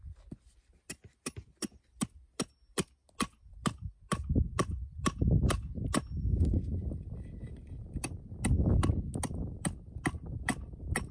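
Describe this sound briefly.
Stihl forestry hatchet splitting a small piece of wood into kindling on a log chopping block.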